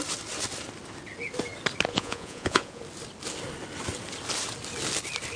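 Garden fork levering into soil and the branches of a blueberry bush rustling as it is dug out, with irregular scrapes and knocks. Small birds chirp now and then in the background.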